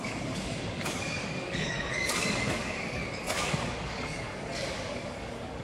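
Badminton doubles rally: four sharp racket strikes on the shuttlecock about every second and a quarter, with sneakers squeaking briefly on the court floor between them.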